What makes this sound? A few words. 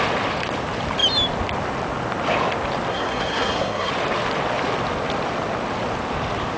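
gull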